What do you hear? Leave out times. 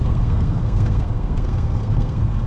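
Steady low rumble inside the cockpit of an Airbus A320 rolling along the runway after landing: tyres and landing gear on the runway surface together with engine and airflow noise.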